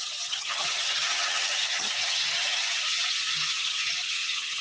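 Chopped tomato, onion and potato sizzling steadily in hot oil in a kadhai, with a couple of faint scrapes of a metal spatula against the pan.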